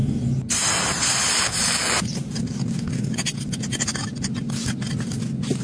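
A loud hiss lasting about a second and a half, then a run of scraping and grating as a metal rod digs freshly cast metal pieces out of a sand mould. A low steady hum runs underneath.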